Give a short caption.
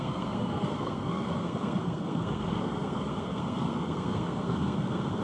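Gas canister stove burner running steadily at full flame under a small metal tin of cotton being charred into char cloth.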